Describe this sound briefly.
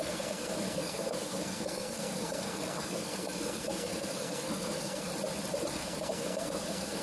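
Mountain river flowing and gurgling over rocks: a steady rush of water with constant quick little splashes.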